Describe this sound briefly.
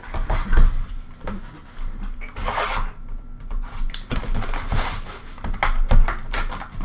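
Clear plastic shrink wrap crinkling and tearing as a sealed hockey card box is unwrapped and its foil packs are handled, with cardboard rustling. A few sharp knocks come through.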